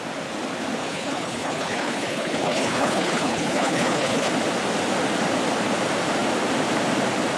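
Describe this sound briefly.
A brook in flood rushing in a steady whitewater torrent, loud and even throughout.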